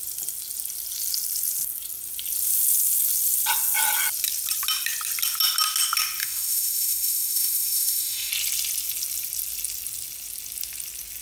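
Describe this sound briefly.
Eggs being beaten in a ceramic bowl, a utensil clinking rapidly against the bowl in quick runs.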